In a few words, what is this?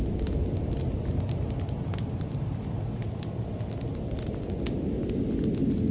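wind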